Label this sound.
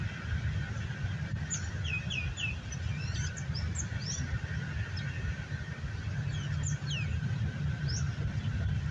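bird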